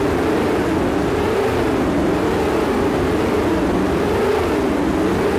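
Experimental soundtrack drone: a loud, steady rumble with a wavering tone that sweeps up and down about once a second.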